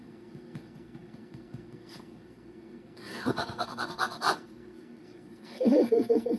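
A small dog licking itself in two quick rhythmic bouts, the second lower and louder near the end, over a steady low hum.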